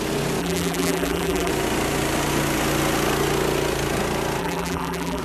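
An engine running steadily at idle, with a constant low hum. It fades out near the end.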